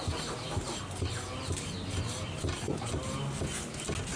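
Cleaver slicing raw pork on a thick wooden chopping block, each stroke ending in a dull knock on the wood, about two a second with a few irregular gaps. Faint bird chirps repeat in the background.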